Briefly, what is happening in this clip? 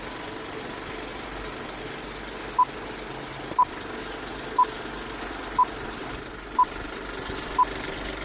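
Countdown beeps over a steady mechanical running noise.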